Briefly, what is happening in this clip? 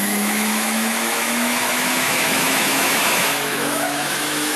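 Toyota Supra's sequential twin-turbo straight-six being revved up and down over and over while it is tuned.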